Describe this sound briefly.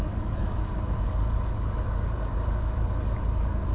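Volvo semi-truck driving on the road: a steady low diesel engine drone with road noise.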